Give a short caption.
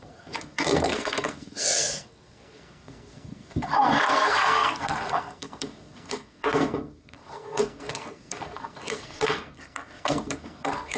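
Tech Deck fingerboard clicking and clacking on a wooden surface: the tail popping, the board flipping and landing, with wheel rattle.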